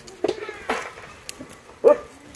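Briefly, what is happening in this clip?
Short animal calls, several times.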